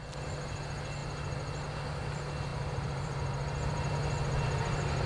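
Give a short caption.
Metra diesel-hauled commuter train approaching, its locomotive's low engine hum and rumble growing steadily louder as it nears.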